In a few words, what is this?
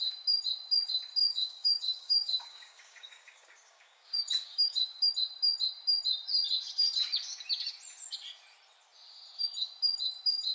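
bird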